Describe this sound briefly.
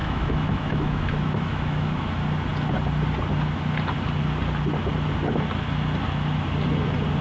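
Scattered light clicks and knocks from hands working the plastic trim and clips of a 2008 Honda Odyssey's sliding door.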